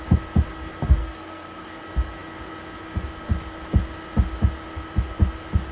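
Marker pen strokes on a whiteboard as kanji are written: a run of irregular soft low knocks as the nib touches down and moves across the board, over a faint steady hum.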